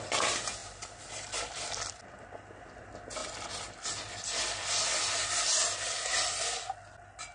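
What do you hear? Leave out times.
A steel ladle clinking against a steel pot as boiling Kashmiri chai tea is scooped up and poured back to aerate it, with splashing and bubbling liquid.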